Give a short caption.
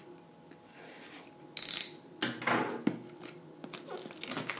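Clear plastic shrink-wrap being slit with a box cutter and torn off a small cardboard box.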